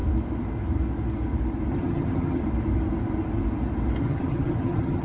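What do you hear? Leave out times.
Inside the cabin of an Airbus A220-300 taxiing onto the runway.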